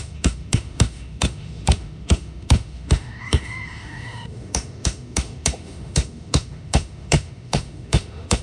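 A hand-held hammer striking hooked metal tent stakes to drive them into grassy ground. There are two runs of sharp, even blows at about three a second, with a short pause about three and a half seconds in.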